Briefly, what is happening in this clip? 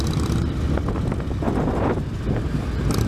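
Motorcycle engine heard from the riding bike itself while moving in traffic, its pitch rising and falling with throttle and gear changes over a steady rush of road noise.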